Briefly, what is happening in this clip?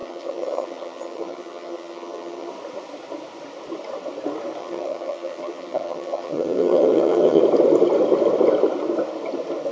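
A scuba diver's regulator breathing, heard underwater.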